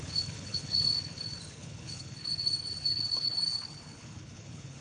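Infant long-tailed macaque squealing: two thin, high-pitched, level squeals, each held for over a second, over a steady low rumble.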